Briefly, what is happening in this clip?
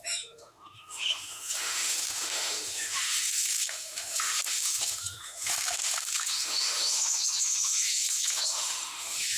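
Wet sand-cement clumps crumbled and squeezed by hand in a tub of water: gritty crunching, trickling and splashing in repeated bursts with short pauses. Some bursts carry a fine, rapid high crackle.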